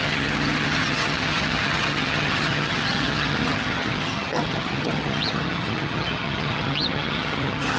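Steady street ambience: an even hiss of traffic with a faint low engine hum, a single sharp click about four and a half seconds in, and two short rising chirps from a small bird.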